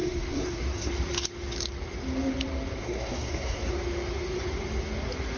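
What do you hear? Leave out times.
Steady outdoor night ambience: a low rumble under a constant high-pitched insect drone.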